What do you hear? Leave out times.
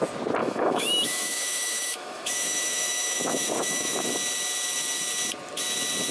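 Cordless drill running in several spells with brief pauses, its bit grinding and scraping as it bores guide holes through the metal plate of a clutch pedal assembly bracket.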